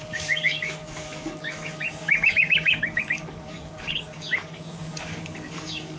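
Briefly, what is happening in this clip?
A flock of ducklings and goslings peeping.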